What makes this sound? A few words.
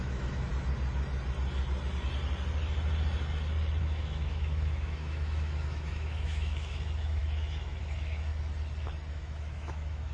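horn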